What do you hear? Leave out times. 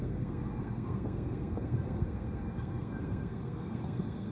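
A train running on the rails with a steady rumble.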